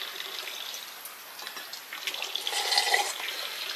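Water pouring and splashing, uneven and growing louder for a moment about three seconds in.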